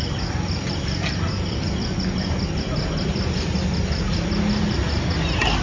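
Crickets chirping in a fast, even pulse over a steady low rumble, with a single knock near the end.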